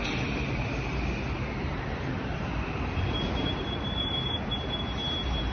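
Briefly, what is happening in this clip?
Kawasaki M8 electric multiple-unit train pulling away, a steady rumble of wheels on rail.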